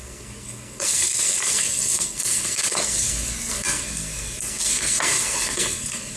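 Rustling and light clicks and knocks of things being handled close to the microphone, starting suddenly about half a second in.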